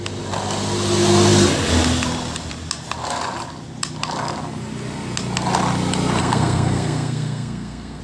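Toy remote-control car driving across a concrete floor: its small electric motor and plastic gearbox running, rising to a peak about a second in and easing off near the end, with a few sharp knocks in the middle.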